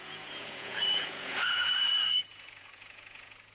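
A car running and drawing closer, then stopping with a loud high squeal: a short squeal about a second in and a longer one just under a second later, which cuts off suddenly.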